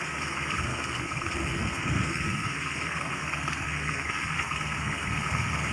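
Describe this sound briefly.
Diesel engines of a CAT mini excavator and a concrete mixer truck running steadily while the excavator works its arm.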